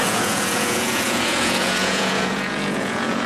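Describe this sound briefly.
Engines of several racing pickup trucks running as they lap the oval, their pitch rising and falling.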